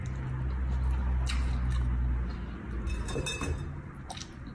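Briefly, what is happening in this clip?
Close-up chewing of a mouthful of fish dip and fresh leafy greens.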